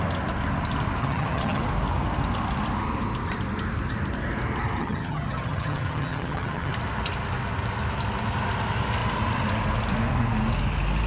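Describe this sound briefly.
Water trickling and dripping down inside a storm drain beneath a street grate, a steady run of water with scattered small drips over a low rumble.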